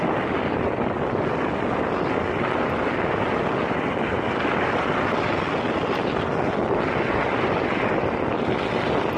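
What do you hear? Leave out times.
Steady rushing noise of fast travel along a snow-covered road, like wind and rolling noise, even throughout with no engine or propeller tone standing out.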